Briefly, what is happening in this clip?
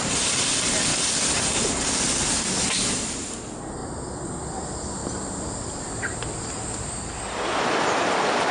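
Footsteps crunching through dry leaf litter.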